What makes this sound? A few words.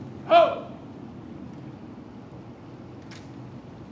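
military drill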